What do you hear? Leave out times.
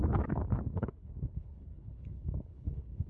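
Wind buffeting a phone's built-in microphone.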